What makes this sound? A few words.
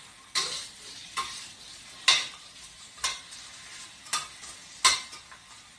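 frying food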